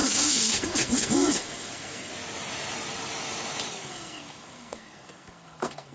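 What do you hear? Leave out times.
Numatic Henry HVR160 vacuum cleaner with a newly replaced motor, switched on for a test run: the motor spins up to a steady whine, with two loud bursts of rushing air and a few clicks.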